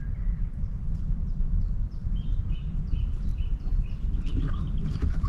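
Small birds singing in a pine forest at dusk: a run of short, repeated high notes, about three a second, with a denser flurry of calls near the end, over a steady low rumble.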